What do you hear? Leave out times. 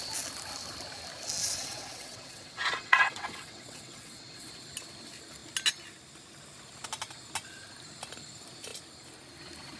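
Campfire being tended with wooden sticks: scattered clicks, knocks and scrapes of wood against stones and burning embers, over the steady rush of a river and a steady high tone.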